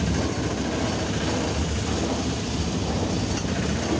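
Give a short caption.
Engine of a Vikram three-wheeler tempo running steadily as it drives, heard from inside its passenger cabin.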